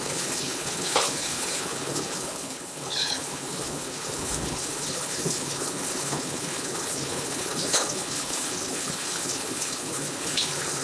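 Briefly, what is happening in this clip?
Shower spray running steadily.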